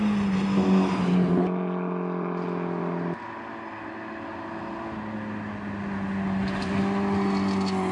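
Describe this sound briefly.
Rally cars driven hard on a gravel stage: high-revving engines with pitch that dips and steps at gearshifts and lift-offs, one car.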